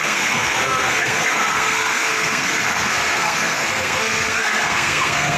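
Steady rush of running and splashing water in an outdoor water-park pool, with scattered distant voices and calls of people in the water.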